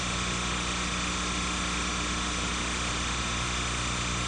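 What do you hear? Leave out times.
Steady electrical hum and hiss made of several constant tones, with no sound from the scene itself, since the footage is silent.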